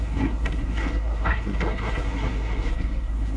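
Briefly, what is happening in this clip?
Liebherr 914 Compact wheeled excavator's engine and hydraulics running steadily with a low rumble and a constant whine.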